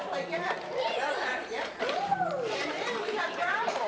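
Many children's voices chattering and calling out at once, overlapping so that no single speaker stands out.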